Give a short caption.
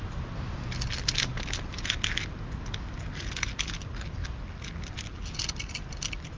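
A cat crunching dry kibble close to the microphone.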